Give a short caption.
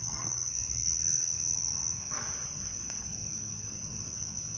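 Steady, high-pitched chorus of night insects calling without a break, over a low rumble and a few faint rustles.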